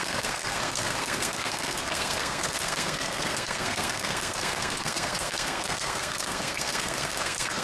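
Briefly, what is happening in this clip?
Steady rain with a patter of individual drops.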